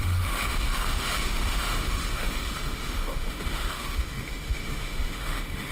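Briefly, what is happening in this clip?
Skis sliding and scraping over hard, tracked snow during a descent, a steady hiss that swells and eases with the turns, with wind rumbling on the head-mounted action camera's microphone.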